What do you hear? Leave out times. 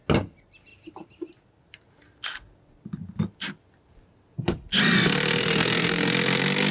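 Cordless drill running hard in two runs.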